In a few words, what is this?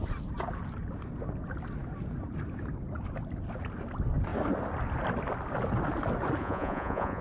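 sea water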